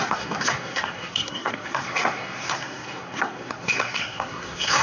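Table tennis rally: the celluloid ball clicking sharply off the rubber bats and the table in quick irregular succession, with a few brief squeaks about two thirds of the way through.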